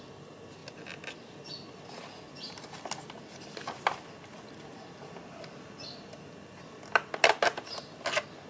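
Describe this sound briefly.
Scattered plastic clicks, taps and knocks as the shell and trim of a car's folding side-mirror housing are handled and worked with a screwdriver.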